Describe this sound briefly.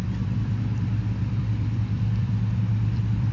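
Engines of a fast passenger ferry running steadily as it passes at speed: a loud, low, even drone.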